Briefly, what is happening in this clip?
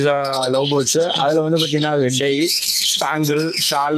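Budgerigars chirping, in many short high calls, with a man's voice talking over them almost throughout and louder than the birds.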